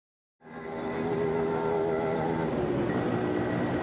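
Street traffic: vehicle engines running steadily, fading in under a second in.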